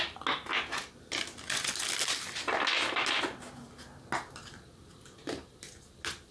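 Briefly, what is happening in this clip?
A deck of angel oracle cards being shuffled by hand.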